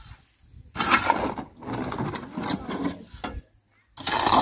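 Shovel scraping through sand and gravel in a pickup truck's metal bed and tipping it onto a pile, in three strokes with short pauses between them.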